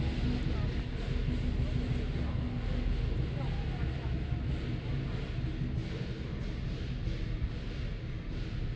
No., Alley, Lane, Section, Zhongyang N. Rd., Beitou Dist., Taipei - Traditional temple ceremony
In front of the temple, Traditional temple activities, Percussion and performing rituals, Crowd cheers, Binaural recordings, Sony PCM D50 + Soundman OKM II
Taipei City, Taiwan, October 2013